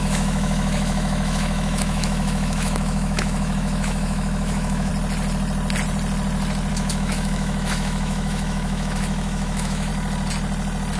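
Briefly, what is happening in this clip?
Tractor engine running steadily while driving a mounted boom sprayer that is spraying.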